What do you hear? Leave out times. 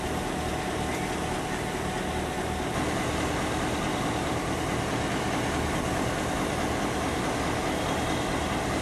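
Irish Rail 121 class diesel locomotive's engine running steadily.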